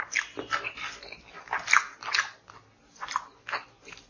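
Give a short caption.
Close-miked chewing and mouth noises of a man eating chicken curry and rice by hand, with many short, irregular wet smacks and clicks.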